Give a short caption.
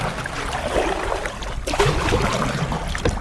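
Kayak paddle strokes in river water.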